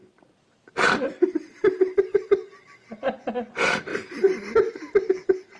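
Laughter in two bouts, about a second in and near four seconds in. Each opens with a sharp outburst of breath and runs on in quick, even pulses.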